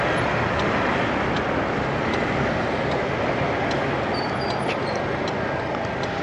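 Motorcycle riding slowly through city traffic: a steady rush of engine and wind noise on the rider's microphone, getting gradually quieter as the bike slows.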